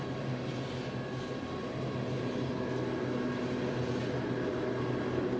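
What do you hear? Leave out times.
Loaded coal hopper cars rolling past close by, with the steady rumble and clatter of steel wheels on rail.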